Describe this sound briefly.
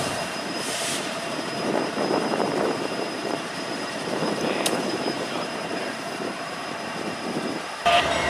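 Diesel freight locomotives idling.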